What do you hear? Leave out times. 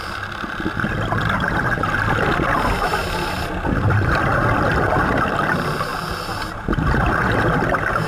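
Scuba diver breathing underwater through a regulator.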